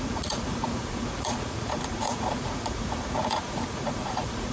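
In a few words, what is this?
dental curette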